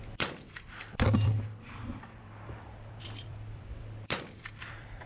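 AR-15 rifle firing three single shots at uneven intervals: two about a second apart near the start, the second the loudest with a short ringing tail, and a third about three seconds later. Fainter clicks fall between the shots.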